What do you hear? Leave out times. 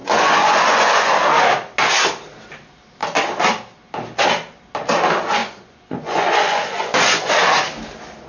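A wide caulker blade scraping across a plasterboard ceiling, spreading and feathering drywall joint compound over freshly bedded crack-repair tape.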